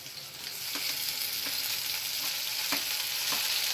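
Chopped onions sizzling in hot oil in a kadai. The sizzle grows much louder about a second in, as the onions go into the oil, and a few sharp knocks come from a spoon striking the pan.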